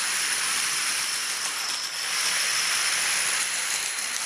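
Hundreds of dominoes toppling row after row in a screen-link, a dense, steady clatter of small clicks that dies away shortly before the end.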